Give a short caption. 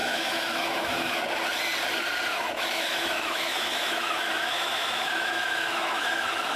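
Seyvum 6-inch mini cordless electric chainsaw running at its single fixed speed, its chain cutting a round off a ponderosa pine log. The motor and chain sound holds steady throughout the cut.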